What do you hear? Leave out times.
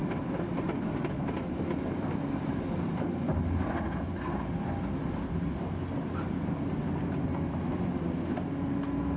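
Heavy diesel earthmoving machines working snow: a Cat hydraulic excavator and wheel loaders running steadily under load, with scattered knocks and clanks. A high tone sounds briefly several times over the top.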